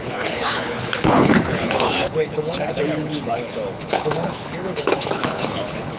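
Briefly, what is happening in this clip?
Tennis racquets striking a tennis ball during a doubles rally: a string of sharp hits, irregularly spaced.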